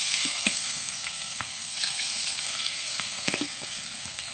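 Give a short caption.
Battered oyster mushrooms deep-frying in hot oil in a wok.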